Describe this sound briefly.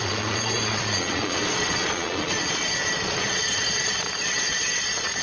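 Level-crossing warning bell ringing continuously, the electric bell of a German flashing-light crossing, sounding while the crossing is activated for an approaching train.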